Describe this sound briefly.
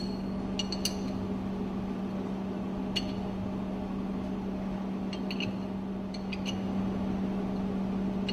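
A dozen or so sharp metallic clinks at irregular intervals as steel dismantling screws and a hand tool knock against the steel fuel pump top cover, two of them in quick succession late on. A steady low hum lies underneath.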